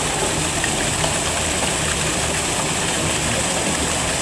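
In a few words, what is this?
canal lock water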